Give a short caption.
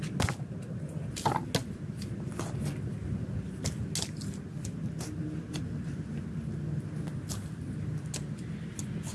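Dry grass, brush and twigs crunching and crackling underfoot and in the hands as woody debris is gathered and laid into a hugel bed, with many small snaps and rustles.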